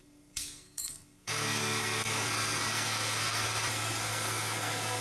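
A few light metallic clicks of steel tweezers on a phone board's metal shield parts, then about a second and a half in a hot-air rework station's blower switches on and runs steadily with a low hum.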